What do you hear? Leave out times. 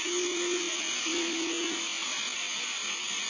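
Heavy rain falling in a steady high hiss.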